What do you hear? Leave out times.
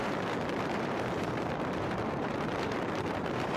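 Strong headwind buffeting the microphone, with water rushing and splashing along the hull of a small sailboat pushing through choppy waves.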